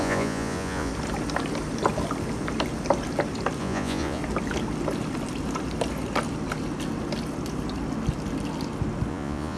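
Chicken broth pouring from a carton into a pressure-cooker pot full of kale: a steady trickle with scattered small clicks and splashes.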